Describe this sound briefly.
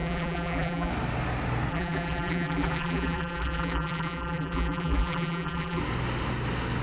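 Volvo asphalt paver's diesel engine running steadily under work, a constant low drone.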